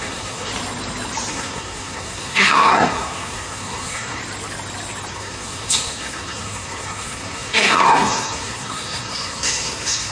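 Two loud monkey screams, each about half a second long and falling in pitch, about five seconds apart, over a steady background hiss of jungle ambience. A single sharp click comes between them.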